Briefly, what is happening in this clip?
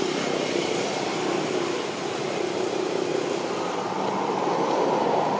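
A steady engine drone that swells slowly and holds, with no distinct knocks or beats.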